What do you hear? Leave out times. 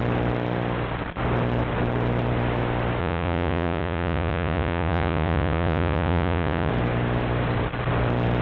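Harsh, low-quality onboard audio of a UMX Turbo Timber micro RC plane in flight, recorded through its micro FPV camera: a steady buzz under a rushing hiss that swells and fades.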